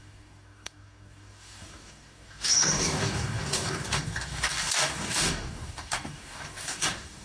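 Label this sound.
elevator gate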